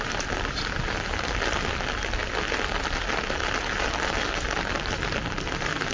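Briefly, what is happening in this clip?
Light rain falling, a steady, even hiss.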